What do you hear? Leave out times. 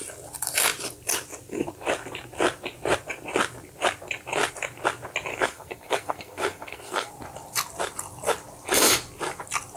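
Close-up crunching and chewing of raw cucumber, many crisp crunches in an uneven rhythm.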